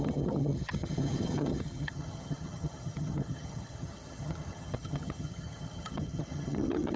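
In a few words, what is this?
wind noise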